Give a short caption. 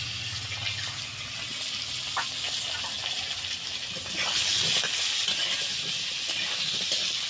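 Potato wedges sizzling as they fry in hot oil in a metal kadai (wok), with a metal spatula scraping and tapping the pan as they are stirred.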